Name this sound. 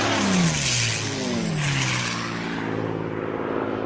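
airplane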